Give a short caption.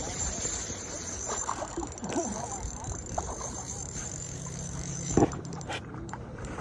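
Shimano Sienna spinning reel being cranked to bring in a trout hooked on an ultralight rod, the fish splashing at the surface.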